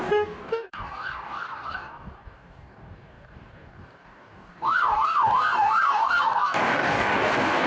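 A street saxophone plays a few held notes, then an emergency vehicle siren yelps, rising and falling about two and a half times a second: faint at first, then loud for about two seconds. Near the end a loud, steady rushing rumble takes over, an elevated train passing.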